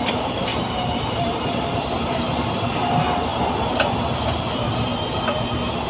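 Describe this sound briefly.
Steady workshop background noise with scattered light metallic clicks and knocks from parts being handled by hand on the underside of a lifted car.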